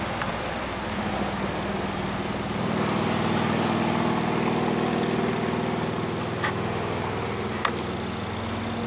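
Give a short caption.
Steady high-pitched insect chorus, an even pulsing trill typical of crickets in an autumn field.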